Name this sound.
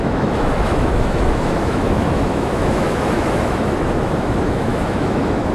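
ocean waves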